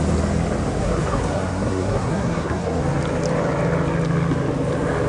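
Road traffic passing close by: a steady, low engine drone from cars and motorcycles.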